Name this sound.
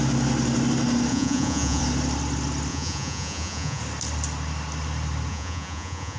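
vehicle engine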